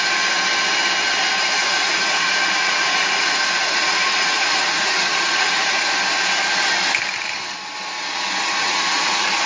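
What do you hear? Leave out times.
Tefal HV8 1800-watt electric meat grinder running steadily with a sausage-stuffing nozzle, pushing spiced minced meat into the sucuk casing.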